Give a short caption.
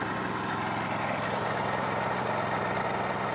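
1975 Suzuki GT750's liquid-cooled two-stroke three-cylinder engine idling steadily, heard close to its chrome exhausts.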